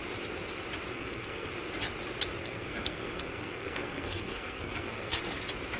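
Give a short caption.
Snap-off utility knife blade shaving wood and graphite from a pencil tip.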